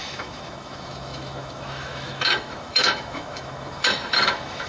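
Long steel threaded rod sliding down a Dana 44 front axle tube, clinking against the metal in about five sharp, ringing taps, the loudest about three and four seconds in.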